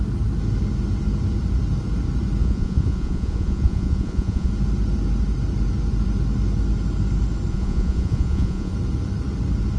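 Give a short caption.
Steady cabin noise inside a Boeing 737-700 in flight: a low rumble of airflow and its CFM56-7B jet engines, with faint steady whining tones above it.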